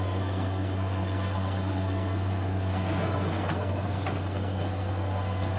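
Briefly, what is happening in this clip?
Bobcat MT85 mini track loader's diesel engine running steadily.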